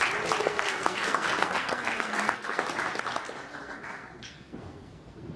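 Audience applauding, the clapping dying away about three and a half seconds in and leaving quiet room sound.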